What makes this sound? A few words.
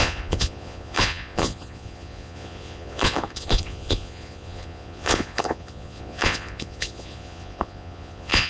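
hatchet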